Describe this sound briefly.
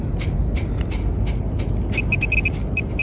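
Hand scratching through wet sand with small clicky scrapes.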